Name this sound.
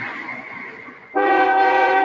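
train horn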